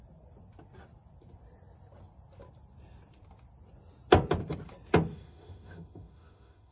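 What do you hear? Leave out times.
A steady high chorus of insects, with scattered small clicks of the aluminium overflow tank and its rubber hoses being handled in the engine bay.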